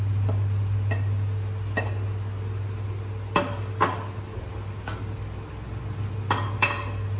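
A black slotted spatula scraping and knocking diced zucchini off a ceramic plate into a frying pan and stirring the vegetables, giving a series of light clinks and knocks, the loudest a pair about three seconds in and another pair about six seconds in. A steady low hum runs underneath.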